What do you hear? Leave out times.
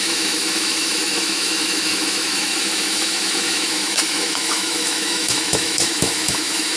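Kitchen sounds.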